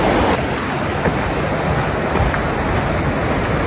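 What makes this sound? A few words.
waterfall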